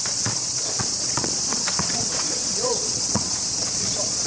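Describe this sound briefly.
A loud, steady chorus of insects runs high and unbroken over an outdoor basketball court. Beneath it come scattered sharp knocks of a basketball bouncing on asphalt and players' footsteps, with a few faint voices now and then.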